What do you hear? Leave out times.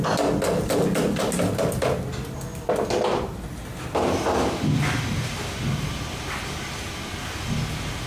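Irregular knocks and taps, many in quick runs, some with a short ringing tone, over a low steady hum.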